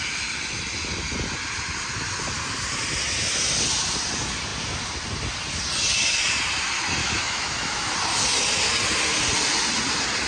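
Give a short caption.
Road traffic: cars going by one after another, each pass a swell of tyre hiss over a steady low rumble.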